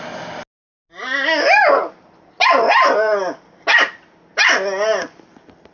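A husky puppy barking four times: short pitched barks that bend up and down in pitch. Before them, a steady rushing noise cuts off suddenly about half a second in.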